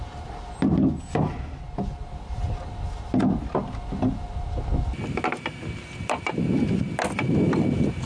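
Wooden 2x4 studs knocking as they are set down one after another between the wall plates on a wooden deck: a scatter of sharp wooden knocks, a few close together.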